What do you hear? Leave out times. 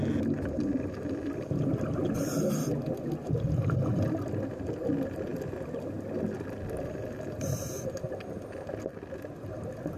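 Scuba diver breathing through a regulator underwater.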